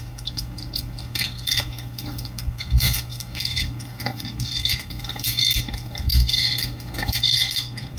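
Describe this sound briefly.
Soviet marine wall clock movement being wound with its key: the mainspring's ratchet clicks in quick runs, mixed with handling knocks on the metal movement.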